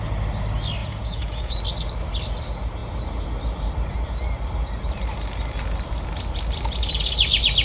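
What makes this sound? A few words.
songbird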